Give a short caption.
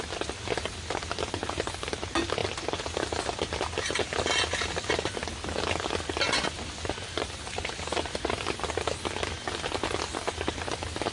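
Rain falling: a dense, steady patter of drops.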